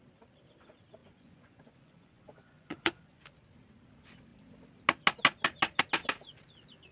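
A hammer tapping small nails into a teak wood frame: a couple of strikes about two and a half seconds in, then quick runs of light strikes, about six a second, in the second half.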